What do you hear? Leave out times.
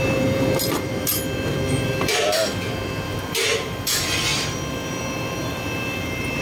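Turbocharger parts being handled on a metal workbench: irregular clinks and knocks as the compressor housing is moved and set down and a small wrench works a bolt, over a steady background hum.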